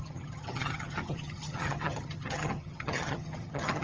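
A ratchet clicking in an even rhythm, about two clicks a second, over a steady low hum.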